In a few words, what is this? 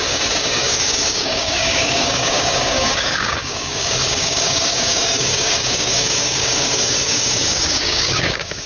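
drill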